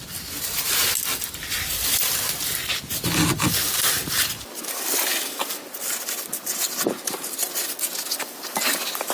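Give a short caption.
Dry grass and twigs of a bird's nest rustling and crackling in irregular bursts as gloved hands pull it out from above a car's exhaust muffler.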